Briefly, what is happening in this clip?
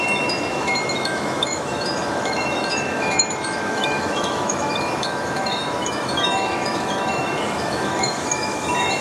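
Two Koshi chimes, bamboo tubes with tuned metal rods inside, swung by hand so their clappers strike the rods again and again, making a continuous wash of overlapping ringing notes at many pitches. A steady rushing noise lies beneath the notes.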